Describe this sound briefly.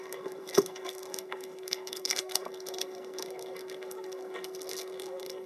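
Paper being folded and creased by hand on a wooden table: faint rustling and crinkling with a few sharp taps or clicks.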